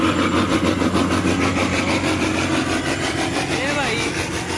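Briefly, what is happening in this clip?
Diesel tractor engine running loudly at close range, with a steady low rumble and even knocking pulses.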